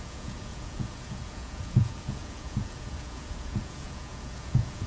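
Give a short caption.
Soft, low thumps at irregular intervals, about a dozen, over a steady low hum.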